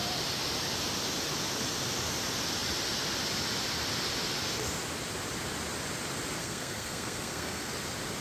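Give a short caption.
Waterfall rushing with a steady, even noise.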